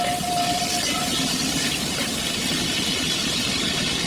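Pork pieces sizzling steadily in sunflower oil in a kazan as a metal slotted spoon stirs them, with a light knock of the spoon on the pot about a second in. A faint steady tone sounds through the first second.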